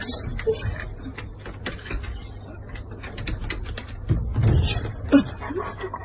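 Scattered light clicks and taps from a large dog walking across a wooden deck with a wire exercise pen around its body: claws and the pen's wire frame knocking on the boards. A brief, somewhat louder low sound comes about four seconds in.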